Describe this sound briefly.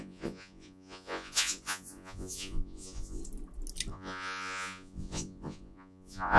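Close-miked wet chewing of instant stir-fried noodles.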